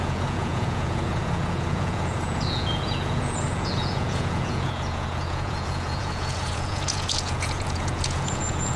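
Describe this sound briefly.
Small electric motor of a miniature toy concrete mixer humming steadily while wet concrete pours from its chute into a steel bowl. There are a few sharp clicks and some short high chirps.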